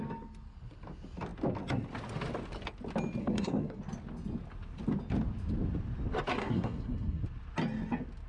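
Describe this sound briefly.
Scrap metal being pulled from a pickup truck bed and thrown onto a scrap pile: a string of separate clanks and crashes, some running on into longer rattling clatter.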